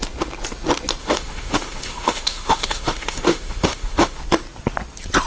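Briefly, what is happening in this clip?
Crushed ice coated in matcha powder being bitten and chewed, a dense, continuous run of sharp crunches and crackles.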